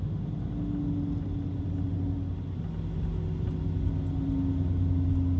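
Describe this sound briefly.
Cabin noise of a Boeing 737-800 rolling out on the runway after landing.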